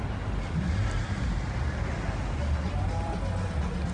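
Low, steady engine rumble of cars crawling in slow town-centre traffic.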